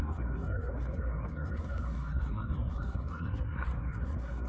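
Emergency vehicle siren: a long slow wail that switches about a second in to a fast yelp, rising and falling about three times a second. Under it runs a low steady rumble.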